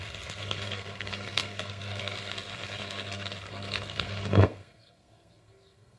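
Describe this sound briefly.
Electric arc welding with a homemade saltwater-resistor welder: the arc crackles and sputters steadily over a low hum, and the weld runs well.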